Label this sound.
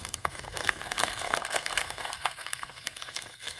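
plastic bag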